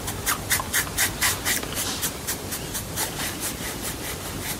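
Paintbrush bristles dabbing and brushing oil paint on a canvas: faint quick scratchy strokes, about four a second, getting softer in the second half.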